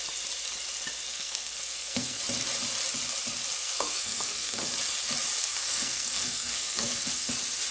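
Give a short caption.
Tomato sauce with onion and garlic sizzling in oil in an aluminium pan.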